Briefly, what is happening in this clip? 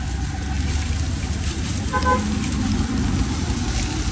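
Chowmein noodles and vegetables sizzling in a large wok over a steady low rumble.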